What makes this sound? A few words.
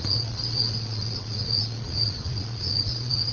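insects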